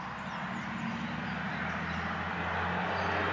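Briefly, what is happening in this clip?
A road vehicle driving past at some distance.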